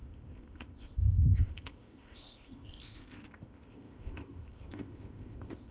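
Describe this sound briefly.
Cat licking fur with a tongue, heard as faint, scattered small wet clicks.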